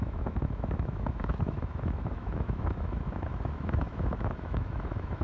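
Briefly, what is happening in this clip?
Wind buffeting the microphone of a moving motorcycle, with engine and road noise underneath.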